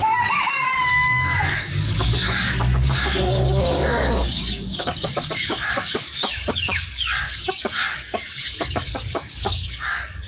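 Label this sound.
rooster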